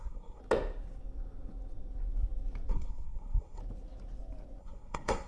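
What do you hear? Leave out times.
The plastic battery cover in a Mercedes-Benz GLK350's engine bay being handled.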